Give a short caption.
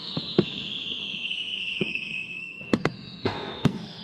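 A fireworks display fired close by: loud, sharp bangs of aerial shells bursting in quick succession.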